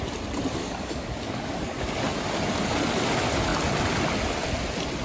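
Sea waves surging and washing over shoreline rocks, swelling louder about two and a half seconds in.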